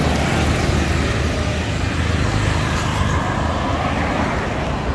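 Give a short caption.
Steady city road traffic: motorbikes and cars passing on a busy street, a continuous engine and tyre rumble.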